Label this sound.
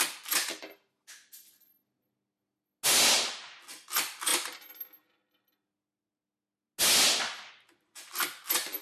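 rifle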